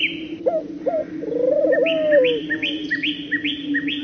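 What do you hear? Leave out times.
Songbirds singing, with several overlapping birds chirping short phrases of quickly repeated notes over a steady low hum.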